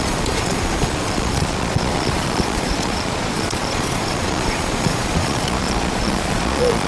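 Hoofbeats of a cantering horse on sand arena footing, with a few sharp clicks, the loudest about one and a half and three and a half seconds in.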